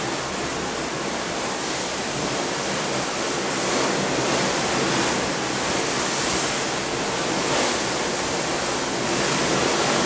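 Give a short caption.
Waves breaking off a cruise ship's bow as it moves through the sea: a steady rushing wash that swells louder now and then.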